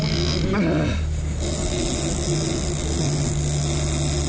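A sportfishing boat's engine running steadily under way, a constant low drone, with the rush of the wake and wind over it.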